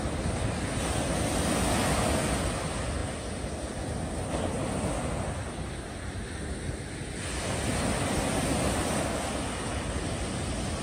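Small waves breaking and washing up onto a sandy beach: a steady rush of surf that swells twice, about one and a half seconds in and again around seven and a half seconds in, with wind rumbling on the microphone.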